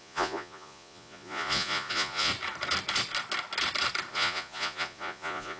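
Steel threaded die bushing being spun by hand out of the top plate of an RCBS 50 BMG reloading press, its metal threads rattling in a rapid, uneven run of clicks for about four seconds after a single click.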